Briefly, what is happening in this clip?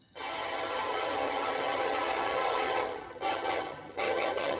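Freight locomotive's Nathan K5LLA five-chime air horn sounding very loud at close range.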